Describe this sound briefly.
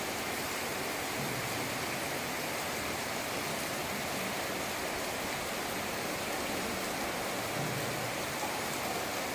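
Heavy rain pouring down steadily: a constant, even hiss of the downpour on the road, roof and trees.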